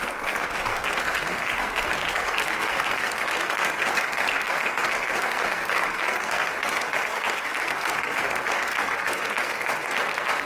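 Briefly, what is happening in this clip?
Audience applauding steadily.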